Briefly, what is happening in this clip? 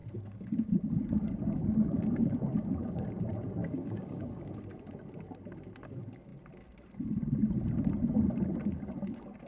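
Scuba regulator breathing heard underwater.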